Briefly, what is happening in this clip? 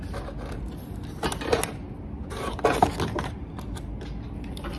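Scattered light clicks and rattles of wire harnesses and plastic connectors being handled and fitted inside an induction cooktop's open metal chassis, over a steady low hum.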